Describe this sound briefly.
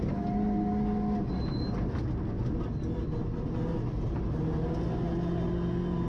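Toyota Starlet rally car's engine heard from inside the cabin at full stage pace, its note rising and falling as the driver works the throttle, over loud road and snow noise.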